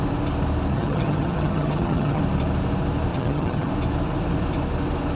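Engine running steadily, a continuous low hum with no change in pitch.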